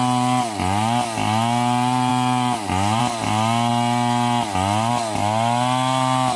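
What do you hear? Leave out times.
STIHL MS 070 two-stroke chainsaw ripping a log lengthwise at full throttle.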